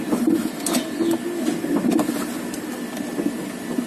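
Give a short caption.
Plastic refrigerator fan cover panel being pushed and snapped back into place by hand: a string of sharp clicks and knocks.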